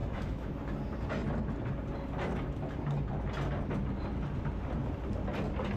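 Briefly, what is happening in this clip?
Kobelco hydraulic excavator working: its diesel engine runs steadily while the bucket digs and scrapes through soil and stones, with irregular knocks and clatter of rock on steel.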